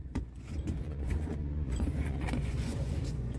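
A cardboard shipping box being pulled open by hand, its flaps and packing tape giving a few sharp clicks and light scrapes, over a steady low hum.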